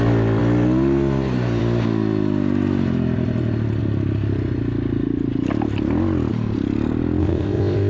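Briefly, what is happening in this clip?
Dirt bike engine running.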